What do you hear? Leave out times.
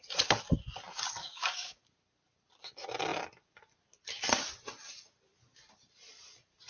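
Paper pages of a picture book being handled and turned, rustling in several short bursts.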